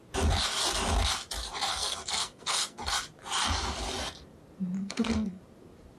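Wooden spoon digging into granulated sugar in a glass clip-top jar: a run of gritty scrapes and short crunches as sugar is scooped, then a few light knocks about four and a half seconds in.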